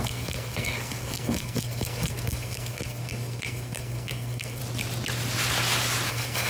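Close-miked hand sounds: a run of sharp, irregular sticky clicks and taps, then a soft brushing hiss as a hand sweeps toward the microphone near the end.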